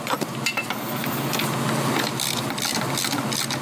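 Ratchet clicking in short, irregular strokes as a socket snugs the air-test adapter fitting into the ICP sensor port of a 6.0L Power Stroke diesel, over a steady low hum.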